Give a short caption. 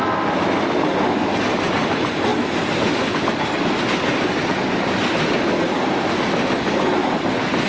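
A Southern Pacific diesel locomotive's air horn sounds a long, long, short, long grade-crossing signal, with the last long note broken into two. The last blasts are slightly lower in pitch as the locomotive passes.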